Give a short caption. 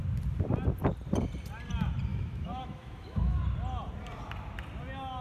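Basketball bouncing on a wooden gym floor during play.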